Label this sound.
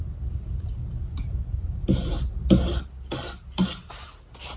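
clay scraping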